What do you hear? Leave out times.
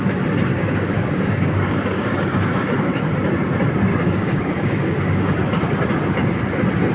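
Rice combine harvester running as it cuts the crop, a steady engine and machinery noise.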